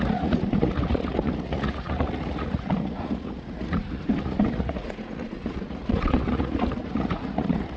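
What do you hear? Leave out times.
Mountain bike clattering down a rough, rocky trail: a continuous dense rattle of irregular knocks from tyres striking stones and the chain and frame shaking.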